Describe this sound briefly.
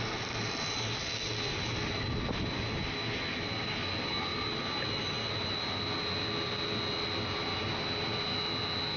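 Corn puff snack extrusion line running: a loud, steady machinery drone from the extruder and its motors, with a constant high-pitched whine over it.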